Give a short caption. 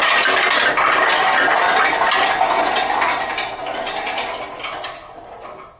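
Marimbas played softly by a percussion ensemble.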